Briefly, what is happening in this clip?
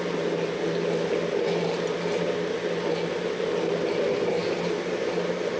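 Walita countertop blender running steadily, puréeing cooked carrot soup into a smooth cream, with an even motor hum.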